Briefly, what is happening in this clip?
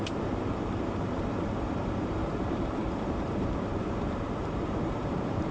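Car engine and road noise heard from inside a moving vehicle, getting louder as it pulls away and gathers speed.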